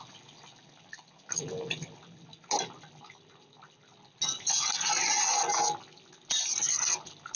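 Metal spatula stirring fish curry in a metal kadhai: scraping against the pan through the gravy, loudest in a stretch a little past halfway, then two sharp clinks on the pan near the end.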